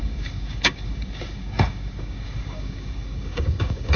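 Handling noise of a phone moved around inside a car: a few sharp knocks and taps over a low steady rumble.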